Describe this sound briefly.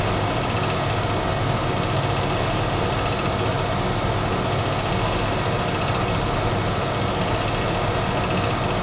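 Rung Fu RF-45 clone mill-drill converted to CNC, running a warm-up program with no cutting: a steady mechanical hum of the axis drive motors and machine with a few constant tones.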